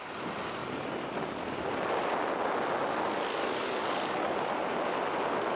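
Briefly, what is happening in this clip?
Wind rushing over the microphone with a small motorbike engine running underneath while riding along a road.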